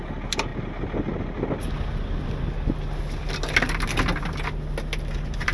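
Steady low hum of idling trucks. About two seconds in, a second steady hum joins it, and in the second half a run of short clicks and rattles from hands handling metal parts and hoses.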